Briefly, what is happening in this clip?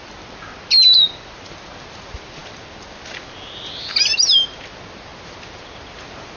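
Small finches calling.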